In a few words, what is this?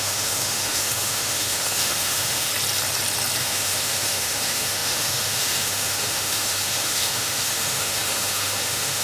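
frying chicken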